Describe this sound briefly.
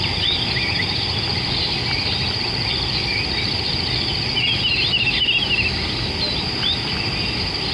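African savanna ambience.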